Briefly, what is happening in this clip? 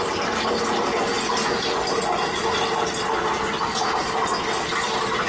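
Water pouring from a plastic pitcher through a funnel-style pourer tool into an espresso machine's water reservoir.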